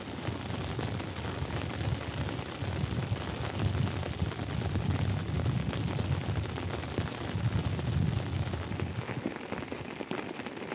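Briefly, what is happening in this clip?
Steady rain, an even hiss throughout.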